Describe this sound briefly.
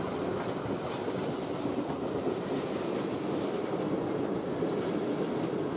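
A freight train of open coal wagons rolling past, a steady loud rumble of steel wheels on the rails.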